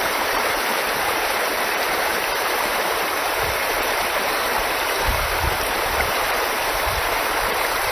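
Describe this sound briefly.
Shallow, rocky upland beck running over stones and small rapids: a steady rush of flowing water.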